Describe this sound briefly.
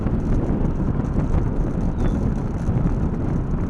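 Wind buffeting the microphone of a camera riding along a road, a loud, steady low rumble with no distinct engine note.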